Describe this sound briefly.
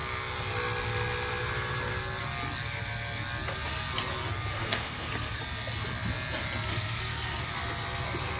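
Corded electric animal clippers running with a steady hum as they shear through a Nigerian dwarf goat buck's thick coat.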